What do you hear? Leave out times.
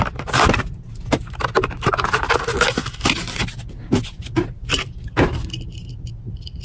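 Toy car packaging being handled and opened: irregular bursts of scraping, tearing and sharp clicks from cardboard and plastic, with quiet pauses between.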